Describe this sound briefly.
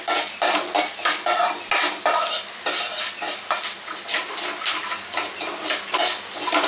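Steel spatula scraping and clinking against a stainless steel kadhai as whole coriander seeds are stirred and roasted, the seeds rattling across the pan.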